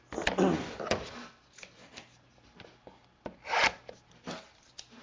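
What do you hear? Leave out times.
Trading-card pack wrapper being torn open and crumpled by hand.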